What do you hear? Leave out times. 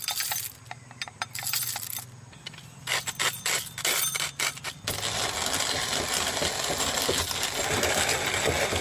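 Kalita wooden hand coffee grinder: a string of clicks and rattles as it is handled and loaded.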